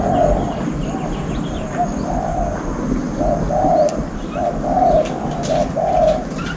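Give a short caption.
A dove cooing over and over, short low coo notes repeated in little groups with brief gaps.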